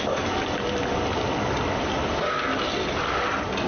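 Tamarind paste with peanuts and chillies cooking in oil in a pan: a steady sizzling and bubbling, stirred with a ladle.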